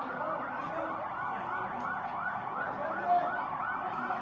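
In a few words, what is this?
siren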